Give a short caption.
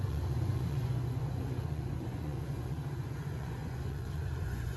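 Tri-Rail diesel locomotive 811 pulling away under power, its low engine drone slowly fading as the train recedes.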